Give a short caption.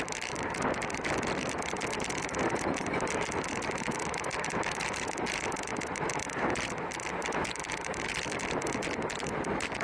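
Road bicycle ridden at race speed: a steady rush of wind on the microphone with tyre and road noise, dotted with frequent small clicks and rattles.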